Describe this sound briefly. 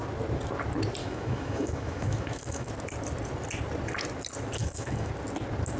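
Close-up wet chewing and mouth smacking of hand-eaten rice and fish curry: many short, sticky clicks and squelches.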